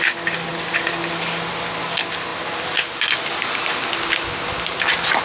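Scattered short crackles and clicks of vinyl wrap film and a plastic door-handle piece being handled and pressed by hand, in irregular little clusters over a faint steady hiss.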